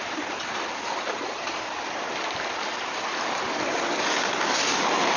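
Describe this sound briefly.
Small waves washing at the shore.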